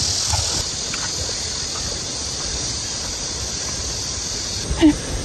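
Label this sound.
insects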